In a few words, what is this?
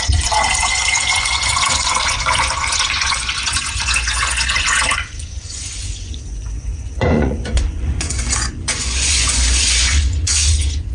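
pouring water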